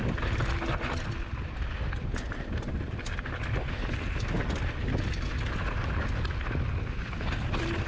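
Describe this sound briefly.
Wind buffeting a GoPro microphone during a fast mountain-bike descent, over the steady rumble of a Santa Cruz Bronson's tyres rolling on loose dirt and rock, with scattered clicks and knocks from the bike rattling over rough ground.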